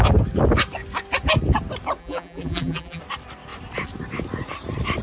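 A Shiba Inu panting excitedly, with a loud low rumble in the first second.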